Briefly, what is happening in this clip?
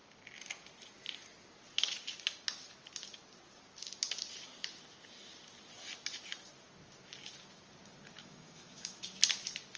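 A sheet of origami paper being folded and creased by hand: irregular crisp crackles and rustles as folds are pressed flat, with a few sharper snaps.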